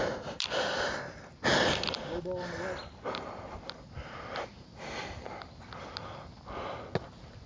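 A person breathing hard, a run of short noisy breaths and sniffs, the strongest about one and a half seconds in: out of breath after a sprint.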